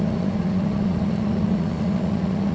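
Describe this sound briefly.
Caterpillar C13 ACERT diesel engine of a NABI 416.15 transit bus, heard from inside the bus, running with a loud, steady drone that holds one pitch.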